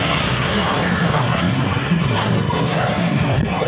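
Steady running of a nearby motorcycle engine under the chatter of people in a busy street crowd.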